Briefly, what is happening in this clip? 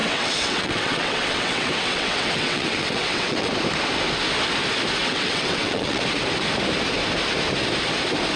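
Waves breaking in rough surf with strong wind buffeting the microphone.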